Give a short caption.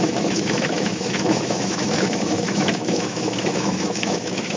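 Drum-style chicken plucker running, the bird tumbling and slapping against its rubber fingers as its feathers are stripped. A hose nozzle sprays water into the tub, adding a steady rush with many small clicks and spatters.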